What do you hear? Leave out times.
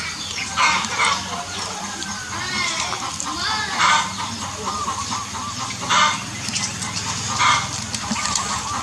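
Poultry calling.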